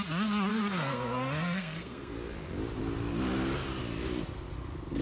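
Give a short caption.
Dirt bike engines revving as riders come along a dirt trail and pass by one after another, the pitch swinging up and down with throttle and gear changes.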